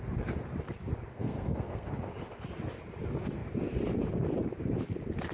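Wind buffeting the microphone: a low, uneven rushing noise.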